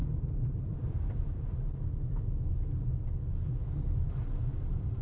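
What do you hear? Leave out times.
Steady low road and tyre rumble inside the cabin of a 2021 Toyota RAV4 Hybrid driving on a wet road.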